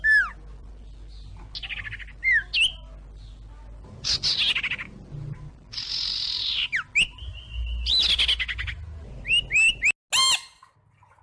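Common iora calling: a run of separate calls, whistled slurs, buzzy trills and short chirps, with pauses between them.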